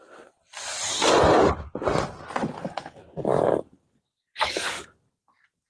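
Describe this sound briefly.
Large cardboard packaging rustling and scraping as a solar module is lifted out and turned.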